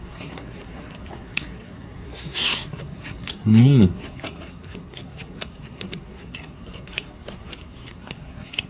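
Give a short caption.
Close-up chewing of sauced roast lamb, with soft wet clicks and smacks of the mouth.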